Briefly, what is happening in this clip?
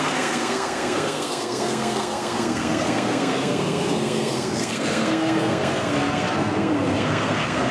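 A pack of dirt-track stock cars racing, many engines running hard at once, their pitches wavering up and down as the cars go through the turns.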